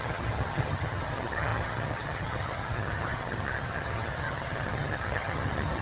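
Outdoor ambience: wind buffeting the microphone in irregular low thumps over a steady hiss, with a few faint high chirps.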